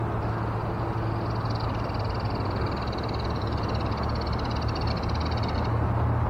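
Steady rush of river water with a low hum underneath. Over it runs a faint, fast-ticking high whirr from a spinning reel being wound in as a lure is retrieved; it stops about five and a half seconds in.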